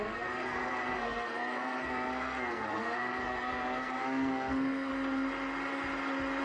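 Vidiem mixer-grinder motor running a second time with orange chunks in the juicer jar, after the first run left them poorly ground. Its pitch dips briefly twice in the first half as the load catches the blades, then holds steady.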